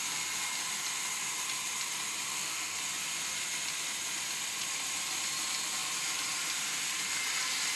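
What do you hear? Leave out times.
Large belt-driven sawmill saw ripping a long wooden plank lengthwise: a steady, high-pitched cutting noise over the machine's running hum.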